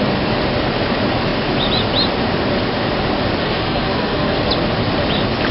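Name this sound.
small bird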